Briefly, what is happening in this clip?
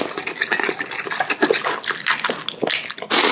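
Instant ramen noodles being slurped.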